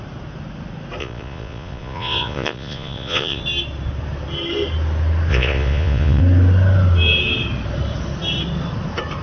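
Street traffic: a motor vehicle's low engine rumble swells to its loudest about halfway through, then fades. Scattered clicks and knocks run through it.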